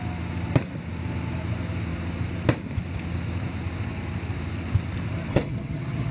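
Aerial fireworks shells bursting: three loud, sharp bangs about two to three seconds apart, with a fainter one just before the last, over a steady background din.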